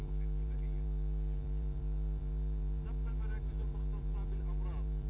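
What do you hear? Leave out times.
Steady electrical mains hum on the audio track: a constant low buzz with a stack of evenly spaced overtones, unchanging throughout.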